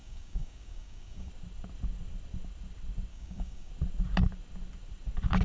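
Corgi puppy mouthing and tugging a plush hand puppet close to the microphone: low rumbling and soft thumps, a sharp click about four seconds in, then loud scuffling and rustling of the fabric near the end.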